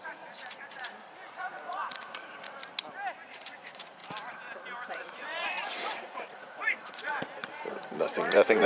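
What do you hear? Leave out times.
Distant shouts and calls from players and spectators across an outdoor soccer field.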